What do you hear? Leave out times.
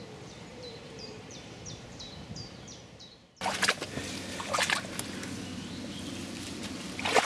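Shallow stream water trickling and splashing in a stone culvert channel.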